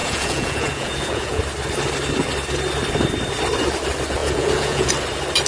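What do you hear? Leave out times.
Sailing yacht's inboard diesel engine running steadily under a low hum.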